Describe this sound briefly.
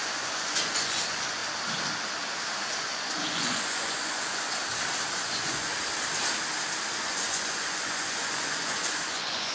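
Steady heavy rain falling on and around a corrugated roof.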